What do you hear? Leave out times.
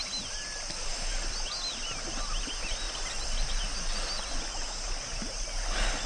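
Hippos of a pod calling.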